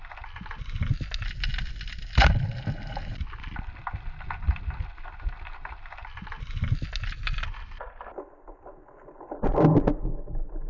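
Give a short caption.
Underwater noise picked up by a diving camera: steady crackling clicks over a rushing water sound.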